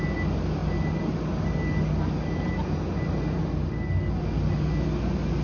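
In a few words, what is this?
reversing beeper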